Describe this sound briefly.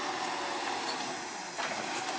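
Diesel engine of a 2008 Autocar WXLL garbage truck running steadily while the Labrie Automizer's automated arm and packer work, with scattered sharp knocks and clanks.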